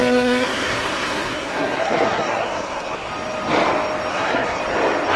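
Water running steadily into a tiled bath, with a few louder swells about three and a half seconds in and near the end.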